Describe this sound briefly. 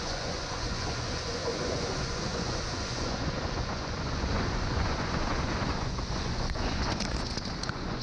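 Loud, steady rush of water and a rider sliding down an enclosed plastic water slide tube, close on the microphone.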